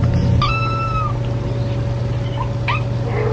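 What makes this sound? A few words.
cat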